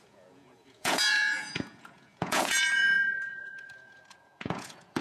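Steel targets ringing as they are hit by gunfire: two sharp hits about a second and a half apart, each leaving a bell-like ring that fades over a second or more, then a few fainter cracks near the end.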